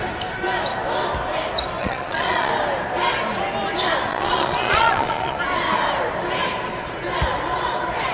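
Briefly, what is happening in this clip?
Basketball dribbled on a hardwood court, a few dull bounces through the steady murmur of an arena crowd, with short high sneaker squeaks.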